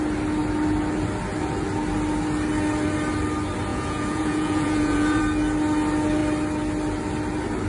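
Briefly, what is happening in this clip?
CMS Selexx Pal CNC router running, its spindle giving a steady tone over a dense machine noise.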